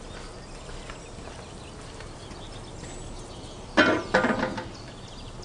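A large metal lid is set onto a cast-iron kazan. It clanks and rings sharply about three and a half seconds in, then knocks again as it settles.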